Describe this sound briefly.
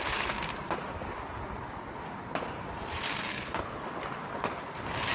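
Fireworks going off.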